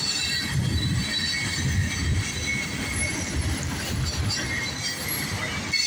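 Freight train tank cars rolling past at close range: a steady rumble of wheels on the rails with high-pitched wheel squeal.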